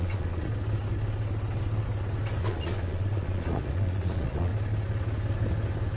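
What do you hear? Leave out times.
Tractor diesel engine running at a steady, even speed, heard from the driver's seat as the tractor moves off, with a few faint clicks.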